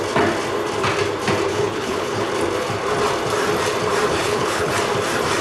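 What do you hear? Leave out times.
A Rapidor power hacksaw running, its blade cutting through a block of EN8DM free-cutting steel. It makes a rhythmic rasp, stroke after stroke, over a steady motor hum.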